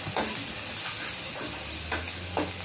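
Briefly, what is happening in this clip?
Curry leaves and dried red chillies sizzling in hot oil in a steel kadai, stirred with a perforated steel ladle that clinks and scrapes against the pan now and then.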